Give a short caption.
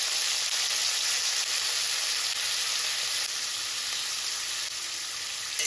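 Water-soaked diced potatoes dropped into hot oil in a kadai: a loud sizzle that starts at once and slowly dies down.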